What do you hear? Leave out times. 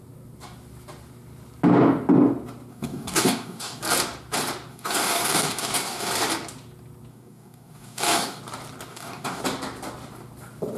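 Metal clunks and clatter as the gears and shafts of an NP231 transfer case are handled and set down on a workbench.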